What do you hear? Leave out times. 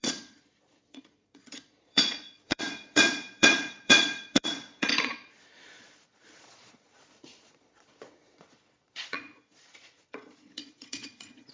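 Hand hammer striking red-hot leaf-spring steel on an anvil, forging an offset shoulder into the bar.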